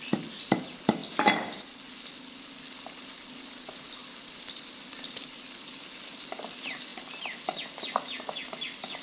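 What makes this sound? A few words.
mortar and pestle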